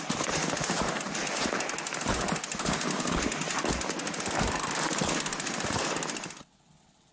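Fat bike riding over packed snow: a dense, fast rattle of clicks and crunching with occasional harder knocks. It cuts off abruptly near the end, leaving a quiet background with a few faint thumps.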